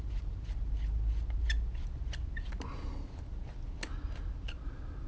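Screwdriver working the main jet out of a lawnmower carburettor: faint, evenly spaced small clicks, then three sharp metal clicks in quick succession near the end.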